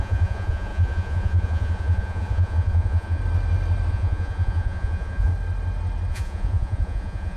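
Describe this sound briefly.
Wisconsin and Southern diesel locomotives running close by, their engines making a deep, fast throb.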